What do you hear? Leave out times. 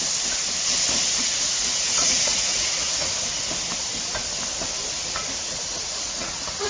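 Saddle tank steam locomotive NCB No. 49 and its coaches passing, a steady hiss of steam with faint clicks from the train.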